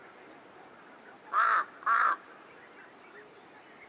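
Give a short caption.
Bird calls.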